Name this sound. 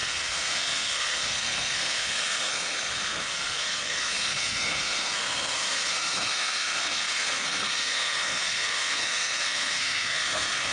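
steam locomotive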